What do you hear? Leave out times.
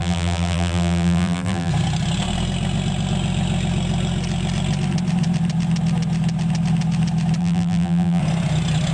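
Jeep engine running at low revs.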